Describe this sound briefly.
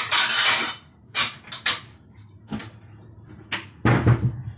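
Crockery clattering and clinking as a plate is taken out from among other dishes.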